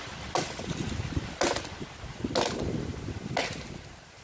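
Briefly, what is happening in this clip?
Hatchet chopping into a fallen branch.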